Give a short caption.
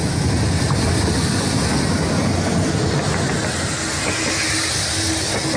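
Narrow-gauge steam locomotive hauling a passenger train.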